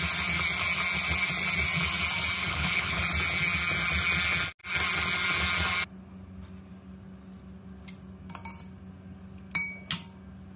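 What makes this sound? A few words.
electric mixer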